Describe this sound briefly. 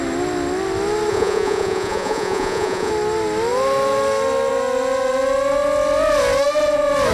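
Brushless motors and propellers of a 250-size mini quadcopter whining, heard from the onboard camera.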